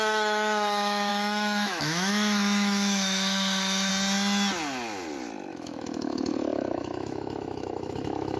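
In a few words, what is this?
chainsaw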